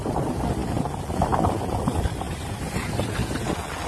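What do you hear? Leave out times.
Steady wind noise on the microphone, mixed with the hiss of skis sliding over snow.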